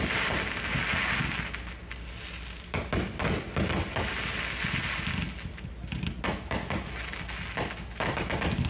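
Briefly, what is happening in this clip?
Fireworks display: aerial shells bursting in quick, irregular runs of sharp bangs.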